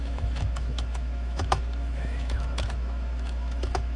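Computer keyboard keys clicking as a word is typed, an irregular run of light keystrokes with a sharper click about one and a half seconds in, over a steady low hum.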